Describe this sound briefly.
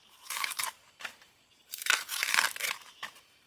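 Husk sheaths being torn off harvested bamboo shoots by hand.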